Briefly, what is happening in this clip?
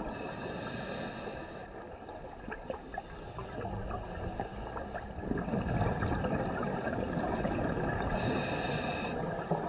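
Scuba diver breathing through a regulator underwater.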